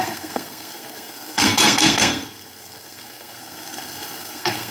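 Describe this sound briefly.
Spoon stirring quinoa and vegetables in a non-stick pot over a steady low sizzle, knocking against the pot now and then.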